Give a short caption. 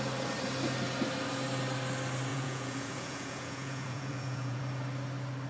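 A PESA diesel multiple unit runs past and pulls away.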